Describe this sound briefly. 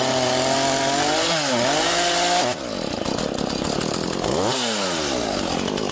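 ZimAni 450 two-stroke chainsaw cutting through a felled spruce log. The engine pitch rises and dips over and over as the chain bites into the wood, with steadier, rougher stretches between cuts.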